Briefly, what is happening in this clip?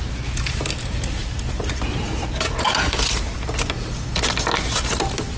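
Hands handling tools and small parts on a workbench: a few scattered clicks and rustles over a low steady hum.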